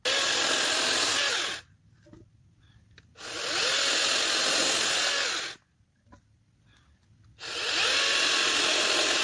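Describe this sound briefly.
Cordless 60-volt electric chainsaw cutting through small logs.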